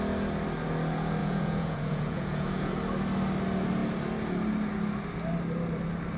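Motorcycle engine running steadily, a low hum whose pitch drops slightly about three quarters of the way through.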